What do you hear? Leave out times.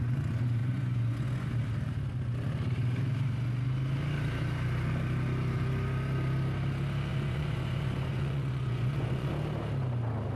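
ATV engine running steadily while riding along a gravel trail, with tyre and wind noise.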